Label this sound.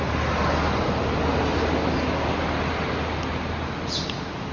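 ambient noise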